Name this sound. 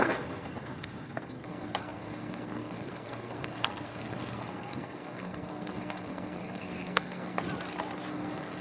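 bicycle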